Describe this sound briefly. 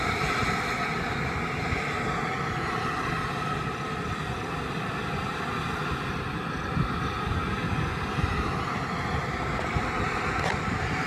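A geothermal steam vent hissing and rumbling steadily, with wind buffeting the microphone.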